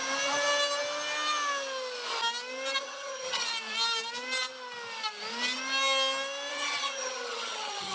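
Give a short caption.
Electric hand planer cutting wood.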